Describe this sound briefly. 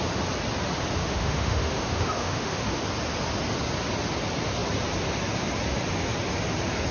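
Steady rush of a waterfall pouring over rocks.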